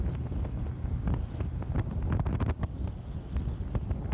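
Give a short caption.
Loud wind buffeting the microphone of a phone held in the open air by someone riding along a road, with irregular gusts over a low vehicle rumble.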